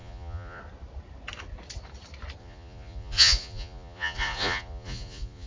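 Metal awning pole being handled and extended: scattered sharp clicks and clinks, the loudest about three and a half seconds in, with a quick cluster about a second later.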